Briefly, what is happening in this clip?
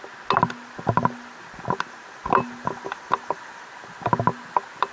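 Irregular clicks and knocks of footsteps and carried gear on rocks, from someone clambering up a boulder-strewn stream bed.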